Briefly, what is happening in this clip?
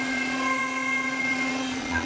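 CNC vertical machining center milling an aluminum part.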